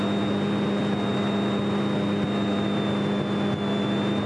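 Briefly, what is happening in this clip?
Grumman single-engine light airplane's piston engine and propeller running steadily during taxi, heard inside the cabin as an even drone with a thin steady high whine over it.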